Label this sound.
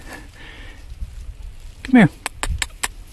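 human voice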